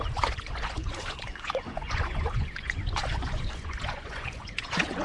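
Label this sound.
kayak paddle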